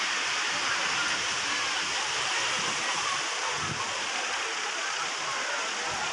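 Crowd hubbub: many voices talking at once, merging into a steady, dense noise.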